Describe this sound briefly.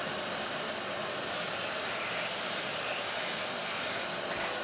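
Shop vacuum running steadily with a high whine as its hose nozzle is drawn across a tile floor, sucking up debris.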